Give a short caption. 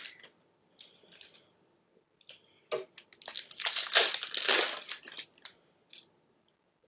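Foil trading-card pack wrappers crinkling and tearing as they are opened by hand.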